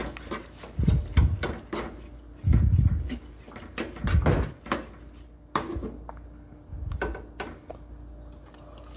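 A utensil clicking and scraping against a small metal saucepan as rice is stirred, among several dull low thumps.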